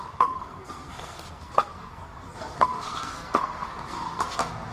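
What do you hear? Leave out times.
Pickleball rally: paddles striking a hard plastic Dura 40 outdoor ball.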